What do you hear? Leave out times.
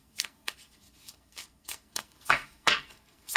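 Tarot cards being shuffled by hand in an overhand shuffle: a quick, irregular run of soft card flicks and slaps.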